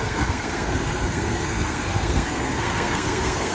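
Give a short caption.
Steady rush of water spilling over a rock-edged pool wall into the pool.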